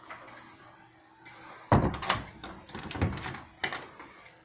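Oak case door of an Emperor grandfather clock being handled, with wooden knocks and rattles. The loudest knock comes about two seconds in, more knocks follow a second later, and there is a sharp click near the end.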